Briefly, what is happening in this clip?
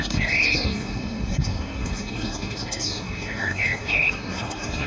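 Small songbirds chirping and twittering, many short calls and quick warbling notes scattered throughout.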